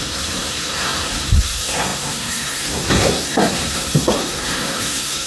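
A steady hiss, with a few short knocks and rubs as a phone is handled close to the microphone.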